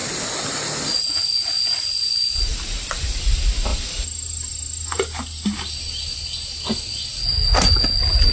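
Rural outdoor ambience: a steady high-pitched insect drone, a low rumble that comes and goes, and scattered clicks, the sharpest about seven and a half seconds in.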